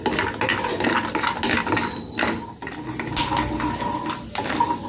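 Raw peanuts being stirred with a spatula in a nonstick pan as they roast in ghee: the kernels rattle and slide against the pan and the spatula scrapes the pan's surface in a run of irregular clicks.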